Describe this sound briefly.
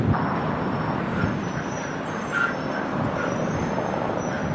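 Outdoor field-recording ambience: a steady hiss and low rumble like wind and distant traffic, with faint short high-pitched chirps scattered through it.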